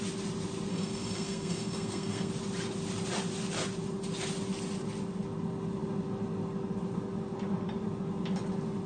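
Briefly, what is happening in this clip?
Air fryer running with a steady hum.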